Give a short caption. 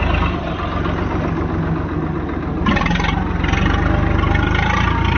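Swaraj 855 FE tractor's three-cylinder diesel engine running under load as the tractor pulls a loaded trolley through soft, sinking field mud.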